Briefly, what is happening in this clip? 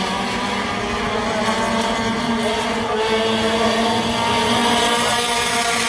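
The engines of a small field of front-wheel-drive race cars running together around a short oval at even, moderate revs, with no hard acceleration.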